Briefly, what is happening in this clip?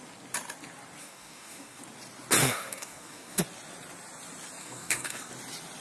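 Aluminium folding walker being lifted and set down on dirt step by step, its metal frame giving a few irregular clanks and knocks.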